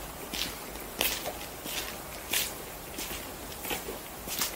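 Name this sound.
footsteps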